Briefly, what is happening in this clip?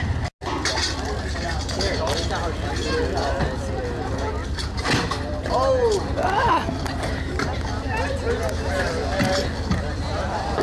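Stunt scooters rolling and clacking on concrete, with sharp knocks from tricks and landings, over background chatter from onlookers.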